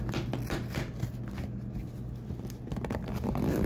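Cardboard shipping box being handled and opened by hand: a run of sharp taps, clicks and scrapes, with a stretch of crinkly rustling of packaging about three seconds in.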